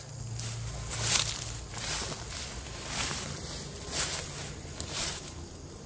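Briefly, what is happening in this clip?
Footsteps through long grass and undergrowth.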